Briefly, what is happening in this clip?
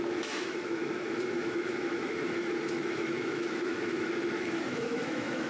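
MSR XGK liquid-fuel camp stove burning steadily at full flame inside an ammo-can engine preheater, a loud, even rush of burner noise with a steady hum from the can and duct.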